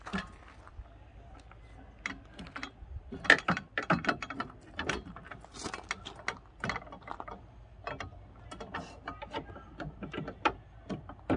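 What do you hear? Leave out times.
Scattered metal clicks, clunks and knocks as the steel brackets and roller of a camper cradle are handled and fitted onto a pickup's tailgate.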